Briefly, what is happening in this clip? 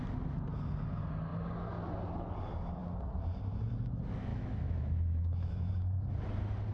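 Suzuki GSX-R600 inline-four engine idling with a steady, slightly wavering low hum, under street noise.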